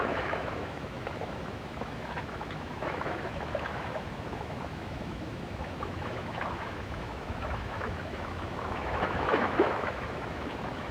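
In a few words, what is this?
water lapping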